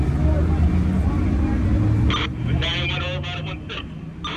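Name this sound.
fire truck engine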